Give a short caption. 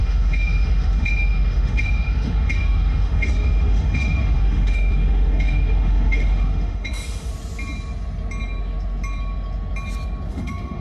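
A CSX freight train rolling past with a heavy rumble and the clack of wheels over rail joints.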